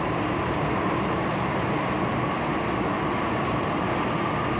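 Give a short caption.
Inside an MTR M-Train electric multiple unit car while it runs: a loud, steady rumble of wheels and running gear.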